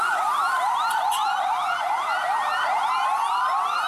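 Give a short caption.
Several emergency-vehicle sirens sounding at once, overlapping. Slow rising-and-falling wails mix with fast yelping sweeps.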